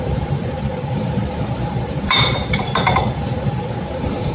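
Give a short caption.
A few light clicks of a mouthwash bottle and its measuring cap being handled.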